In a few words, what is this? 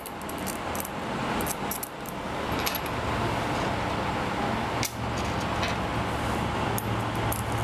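screws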